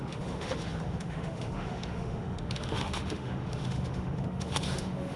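Water sloshing and splashing around a plastic kayak as a catfish held on a lip grip is lowered into the water, with a few brief knocks and splashes from the handling.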